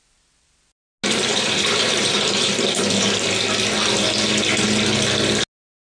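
Water jetting from the outlet of a float-free water level control valve into a partly filled clear tank, splashing and churning below the surface as the knob opens the valve to raise the level. The rush starts suddenly about half a second in and cuts off suddenly near the end.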